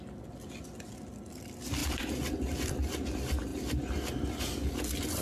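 A hand-spun painting turntable starts spinning about one and a half seconds in, with a low rumble and a rapid, irregular rattle of clicks. The turntable carries a freshly poured acrylic coaster, spun to fling the paint outward.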